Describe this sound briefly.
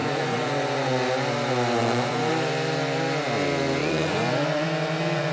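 Two Stihl MS 881 two-stroke chainsaws at full throttle cutting through a thick log side by side, their engine pitch sagging and recovering under load.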